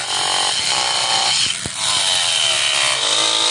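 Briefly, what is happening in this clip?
Small angle grinder with an abrasive cutting disc cutting through a PVC sheet.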